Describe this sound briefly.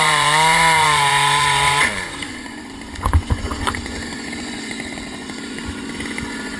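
Petrol Stihl chainsaw revved up and down in a series of throttle blips, settling between them to a steady idle.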